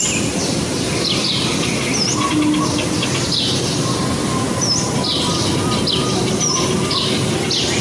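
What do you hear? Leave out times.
Outdoor ambience of small birds chirping: many short high chirps throughout.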